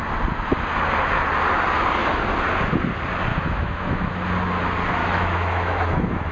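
Steady road traffic noise mixed with wind rumbling on the microphone. A vehicle engine's low hum comes up for a couple of seconds around the middle.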